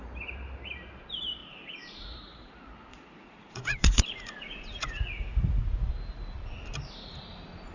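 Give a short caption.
Songbirds calling, short chirps and gliding notes scattered throughout, over a steady low background hum.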